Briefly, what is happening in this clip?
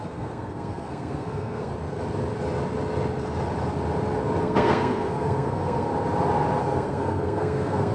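Steady machinery noise of a factory hall, growing louder, with a low steady hum carrying two held tones.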